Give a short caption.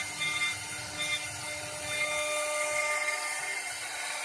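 CNC wood lathe turning and cutting a wooden spindle: a steady motor hum under the scraping, whining noise of the cutter shaving the spinning wood, its tones shifting as the tool moves along the workpiece.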